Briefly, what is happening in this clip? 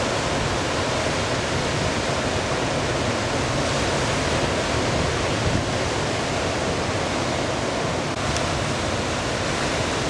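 Ocean surf breaking and washing in, a steady rushing noise, with wind on the microphone.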